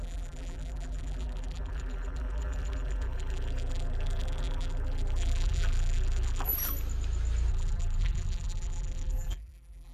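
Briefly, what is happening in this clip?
Car on the move.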